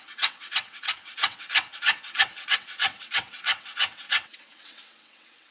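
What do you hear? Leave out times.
Kitchen knife slicing a cucumber on a wooden cutting board: sharp knocks of the blade hitting the board, first spaced out.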